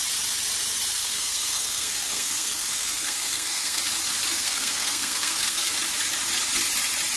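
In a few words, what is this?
drill rig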